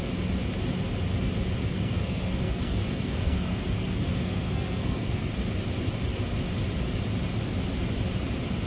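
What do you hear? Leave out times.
Cabin noise of an Embraer E190 jet at taxi power: its GE CF34-10E turbofans at idle give a steady low rumble with a faint hum.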